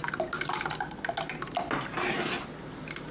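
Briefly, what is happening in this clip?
Metal ladle stirring thin bánh xèo (Vietnamese crepe) batter in a mixing bowl, with frequent small clinks and knocks of the ladle against the bowl and batter pouring and dripping back in from the lifted ladle as its thickness is checked.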